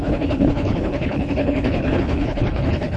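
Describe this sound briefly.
Talyllyn Railway's narrow-gauge steam locomotive No.3 'Sir Haydn' running along the line, heard from its cab: a steady rumble of the engine working and wheels on rail, with a faint steady hum beneath.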